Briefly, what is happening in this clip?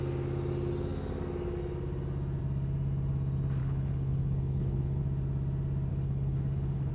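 Toyota 2UZ-FE 4.7 L V8 in a Land Cruiser 100 Series running at a steady fast idle near 2,000 rpm, a cold engine's high idle.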